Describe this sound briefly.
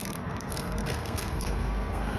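Cellophane wrapping crinkling and cardboard presentation boxes rustling and scraping as they are handled with cotton gloves, in short irregular bursts.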